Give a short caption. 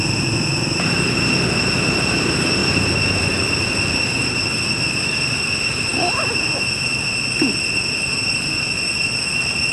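Steady outdoor background: a constant high-pitched insect drone over a low rumble.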